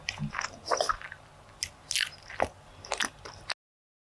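Close-miked eating sounds: biting and chewing a pan-browned custard bun, a run of sharp crackly mouth clicks and smacks, loudest a little after two seconds in, that cuts off abruptly near the end.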